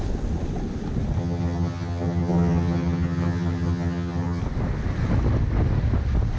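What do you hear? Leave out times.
Wind buffeting a helmet-mounted action camera's microphone during a fast run down a groomed ski piste.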